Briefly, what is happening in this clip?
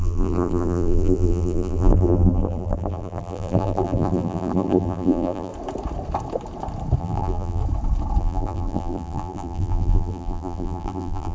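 Underwater sea-floor ambience: a steady low rumble filled with dense, fine crackling and clicking of small rocks rolling across the sea floor as the current and tide move them, growing louder and softer by turns.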